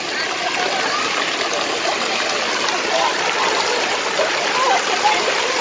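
Pool fountain jet spraying water steadily, the spray falling back onto the pool surface. Voices of bathers can be heard in the background.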